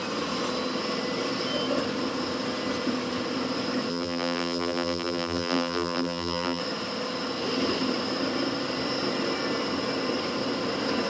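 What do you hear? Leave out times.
Melbourne tram running along its track, heard from inside the passenger saloon.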